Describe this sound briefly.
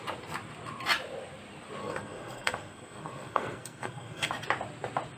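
Knife cutting through a soft baked chocolate cake in an aluminium cake tin, with irregular sharp clicks and taps as the blade meets the tin and soft rubbing as it drags through the sponge.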